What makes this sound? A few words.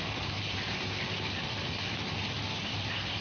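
rain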